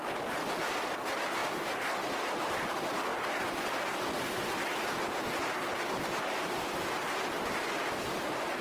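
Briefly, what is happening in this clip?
Steady rush of wind on a microphone mounted on a hang glider in flight, the airflow of forward flight.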